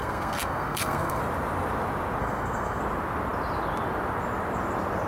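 Steady outdoor background rumble, with two sharp clicks about half a second apart near the start as a knife works at a wax candle, and faint bird chirps a few seconds in.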